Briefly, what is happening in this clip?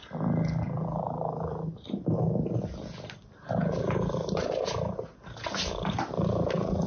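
A domestic cat purring steadily.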